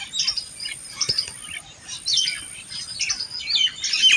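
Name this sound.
birds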